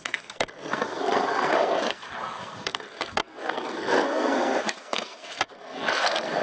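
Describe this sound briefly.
Skateboard urethane wheels rolling over concrete, a steady rough rumble broken by many sharp clacks as the board pops, lands and strikes ledges and ramp edges. The rolling drops away for a moment a few times where one clip gives way to the next.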